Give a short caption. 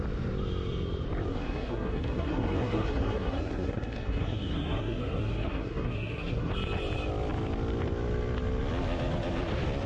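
Motorcycle engine running under way, its pitch climbing and dropping again and again as the rider accelerates and shifts gears, over a steady low rumble.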